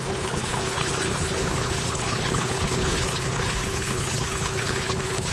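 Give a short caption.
Yamaha outboard motor running.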